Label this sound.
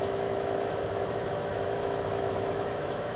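outboard motor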